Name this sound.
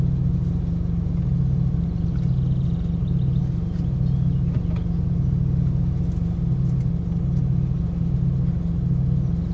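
drone hum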